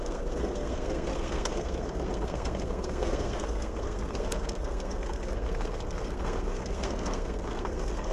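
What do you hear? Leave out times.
Steady road noise of a vehicle driving on a hard-packed snow and gravel road, heard from inside: an even drone of engine and tyres, with faint scattered ticks.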